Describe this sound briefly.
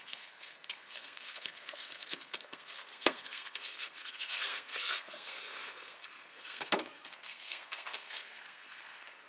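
Goat-hair paint brush scrubbing paint onto a galvalume steel roof panel: an irregular scratchy rubbing of bristles on metal, with small clicks and a few sharper taps.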